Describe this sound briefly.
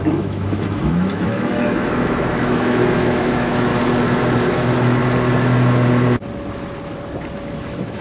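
Outboard motor of a small boat running under way, with water rushing along the hull and a few knocks of gear on deck.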